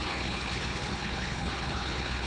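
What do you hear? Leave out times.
Diesel tipper truck's engine running steadily while the tipper body is raised.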